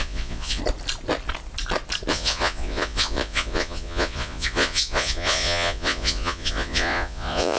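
Close-miked eating of luosifen rice noodles in spicy broth: a quick run of wet chewing clicks, with noodle slurps in the second half, the loudest near the end.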